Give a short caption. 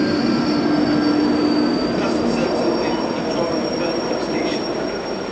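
London Underground 1995 Stock train approaching and slowing, its electric traction whine falling steadily in pitch as it brakes.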